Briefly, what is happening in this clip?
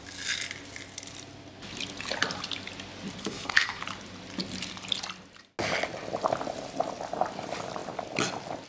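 Raw potato chunks dropping and splashing into a pot of stew broth in an electric multicooker, with liquid sloshing as they are pushed in and stirred. Sharp knocks and clinks of utensils against the pot come in between.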